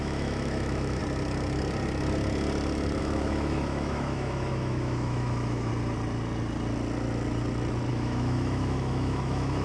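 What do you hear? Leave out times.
Quad bike (ATV) engine running while being ridden, its pitch rising and falling as the throttle changes.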